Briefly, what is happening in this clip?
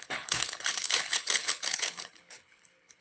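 Plastic breading-mix sachet crinkling and crackling as it is torn open and squeezed out over a plate of flour.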